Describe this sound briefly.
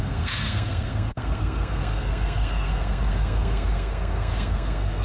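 Intermodal freight train rolling over the elevated tracks with a steady low rumble of wheels on rail.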